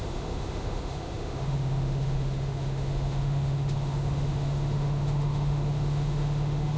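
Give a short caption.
Chrysler 440 cubic-inch (7.2 L) V8 of a modified 1974 Jensen Interceptor Mk3, heard from inside the cabin, running steadily under way. Its deep note steps up and down several times as the load changes.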